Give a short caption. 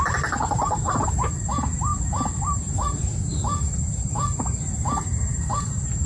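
White-breasted waterhens calling.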